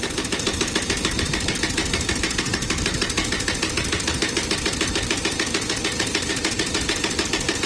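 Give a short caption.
Pneumatic impact wrench (air gun) hammering steadily on truck-trailer wheel nuts to undo them: a fast, even rattle of impacts.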